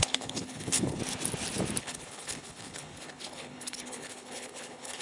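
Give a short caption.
Gloved hands wiping a steel G-clamp down with a rag and mineral turps, with light rag rustle and scattered small metallic clinks as the clamp is handled in the vise.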